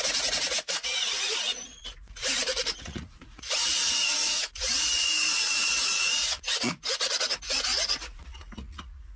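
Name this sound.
drill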